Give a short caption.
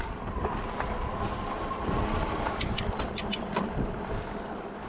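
Steady whine of the Senada Drifter folding e-bike's 750 W hub motor running under pedal assist, under wind buffeting the microphone and fat tyres rolling on a dirt trail.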